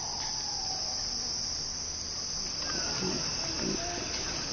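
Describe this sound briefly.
Steady high-pitched chorus of forest insects, droning without a break.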